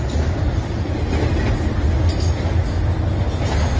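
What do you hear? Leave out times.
Union Pacific intermodal freight train rolling past: a steady low rumble of wheels on the rails, with scattered clacks.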